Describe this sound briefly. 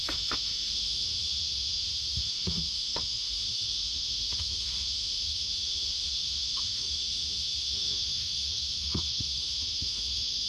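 A loud, steady, high-pitched insect drone fills the bush.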